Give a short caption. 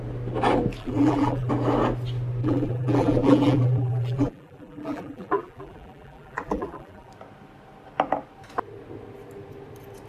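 Hands handling and assembling a miniature model engine kit: scattered clicks and taps of small parts.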